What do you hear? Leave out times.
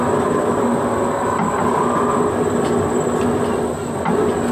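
Small ride train rolling along narrow-gauge rails: a steady running hum.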